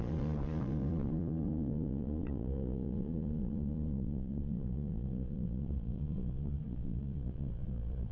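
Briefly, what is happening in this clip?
A small boat's motor running as the boat travels.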